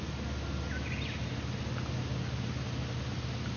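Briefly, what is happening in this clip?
A sightseeing river boat's engine running at a steady low drone as the boat moves along.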